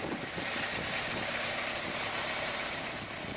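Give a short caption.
Van engine idling steadily.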